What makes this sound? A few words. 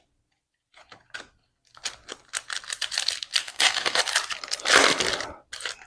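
card pack wrapper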